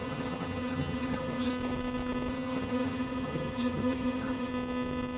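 Loud, steady electrical hum or buzz on one pitch with a stack of overtones, switching on abruptly, with faint speech underneath.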